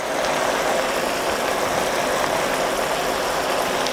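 Chicken, ginger and mushroom stir fry in its stock-based sauce sizzling and bubbling steadily in a wok over high heat.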